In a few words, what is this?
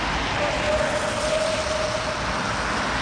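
steam train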